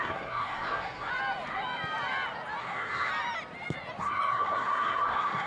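Players and spectators shouting and calling across a soccer pitch, many high voices overlapping. About three and a half seconds in there is one sharp thud of a ball being kicked clear, followed by a single long held call.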